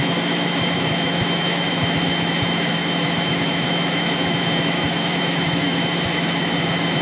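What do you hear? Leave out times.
Single-engine propeller airplane's engine and propeller droning steadily, heard from inside the cockpit on short final approach, with a thin, steady high-pitched whine over the drone.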